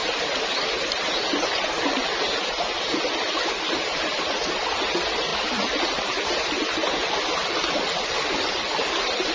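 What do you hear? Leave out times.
A shallow stream running over rocks: a steady, even wash of water that does not change.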